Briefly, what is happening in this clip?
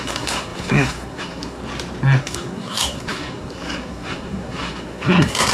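A person biting and chewing crunchy Doritos tortilla chips.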